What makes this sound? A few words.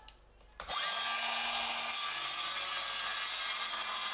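circular saw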